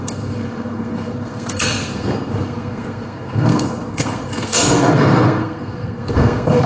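Irregular knocks and scraping as a whole fish is handled and cleaned by hand in a kitchen sink, with sharper knocks about one and a half, four and a half and six seconds in.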